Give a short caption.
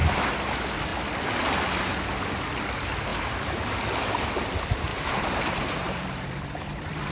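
A distant jet ski's engine humming as it speeds across open water.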